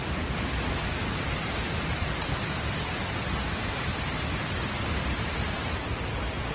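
Heavy rain falling steadily, an even dense hiss with no letup.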